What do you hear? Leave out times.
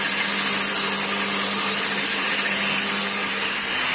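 Electric drills running, boring into a clamped hardwood knife handle.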